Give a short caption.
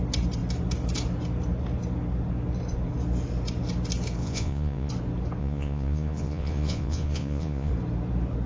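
Small knife peeling the skin off a raw kohlrabi: many short, crisp, irregular cutting snicks as the blade shaves strips of skin away. A steady low hum runs underneath.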